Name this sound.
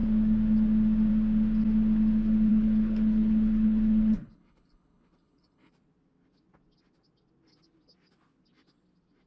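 hum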